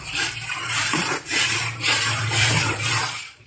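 Water spraying from a garden hose watering wand onto a compost pile of sticks and dry leaves. The spray is an uneven hiss that stops about three and a half seconds in.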